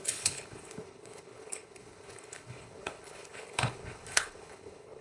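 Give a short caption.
Hands handling a fabric-and-paper journal and pushing a sewing needle through its pages: scattered light taps and rustles.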